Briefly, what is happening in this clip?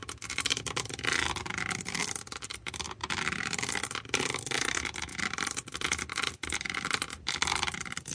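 Backs of fingernails scratching rapidly over a surface as an ASMR trigger, a busy run of fine scratches and ticks.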